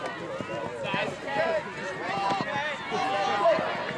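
Several ultimate frisbee players shouting and calling to one another during a point, with voices overlapping and no clear words.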